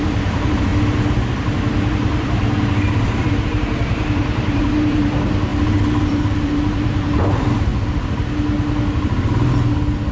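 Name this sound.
motorcycle engine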